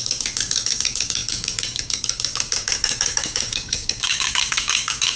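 A metal fork beating a raw egg in a small ceramic dish, its tines clicking rapidly and evenly against the sides of the dish.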